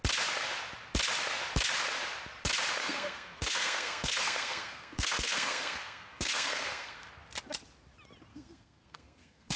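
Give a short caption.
A short-barrelled AR-style rifle firing dozens of single shots at a steady, quick pace, each shot ringing out with an echo. The shots come in several strings with short pauses.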